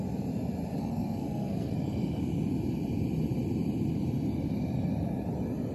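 Propane burner of a metal-melting furnace running with a steady, low rushing noise.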